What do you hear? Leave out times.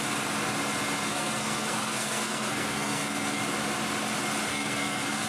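An engine runs steadily at a constant speed, giving an unchanging hum.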